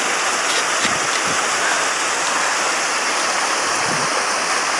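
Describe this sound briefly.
Steady rush of flowing water in a small concrete ditch.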